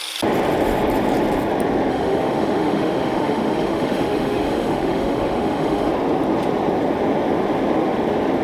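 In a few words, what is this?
blacksmith forging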